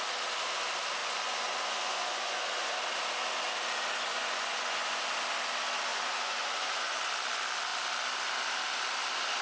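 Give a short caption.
Kohler 80 kW standby diesel generator set running steadily at constant speed, its John Deere 4045 four-cylinder turbocharged diesel engine heard with the enclosure panels open.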